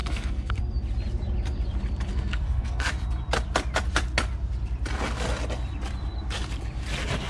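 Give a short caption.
Scattered sharp clicks and knocks in two clusters.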